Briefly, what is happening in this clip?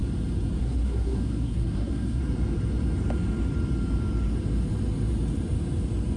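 Steady cabin noise of a Boeing 737-800 descending on approach, heard inside the cabin from a window seat beside the wing: a loud, even low rumble from its CFM56 turbofan engines and the airflow past the fuselage.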